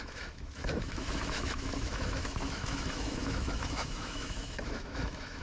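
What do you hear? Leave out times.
Mountain bike riding over a rough dirt trail: steady rolling tyre noise with frequent rattles and knocks from the bike as it goes over bumps.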